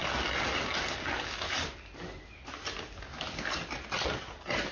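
Plastic courier bag rustling and crinkling as a sheathed knife is pulled out of it, in irregular bursts, busiest in the first two seconds and again briefly near the end.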